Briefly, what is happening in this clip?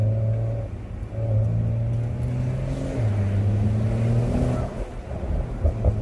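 Porsche 911 (992) Cabriolet's twin-turbocharged flat-six engine on the move, its note stepping up and down in pitch with throttle and gear changes and rising in revs several times, heard from the cabin with the top down.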